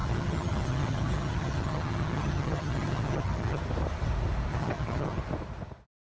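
Road and engine rumble inside a moving semi-truck's cab, with a few sharp knocks and rattles, cutting out about five and a half seconds in.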